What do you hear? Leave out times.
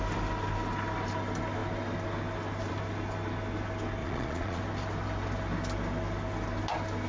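Electric meat mincer running steadily with a hum, grinding soaked chickpeas, coriander, parsley, spring onion and garlic into falafel mix.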